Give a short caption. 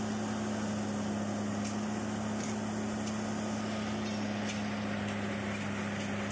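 Plasser & Theurer Unimat 08-475 points-and-crossings tamping machine running: a loud, steady engine-and-hydraulics drone with two low hum tones.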